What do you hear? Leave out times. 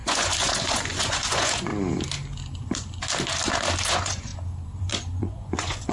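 Thin plastic bag crinkling faintly in short, irregular bouts as a cat noses and pushes its head into it, rummaging among the toys inside.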